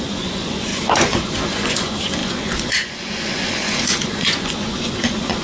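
Handling clicks and clinks of small tools and a plastic remote on a wooden workbench: two sharp clicks about a second apart, then four lighter taps.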